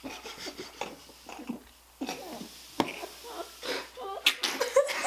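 A man and two children laughing hard in choppy bursts, the children stifling it behind their hands with water held in their mouths; the laughter gets louder near the end.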